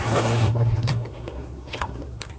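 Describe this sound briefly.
Close-miked eating by hand: fingers mixing rice with chicken gravy on a plate, and wet chewing with lip smacks, heard as a run of small clicks.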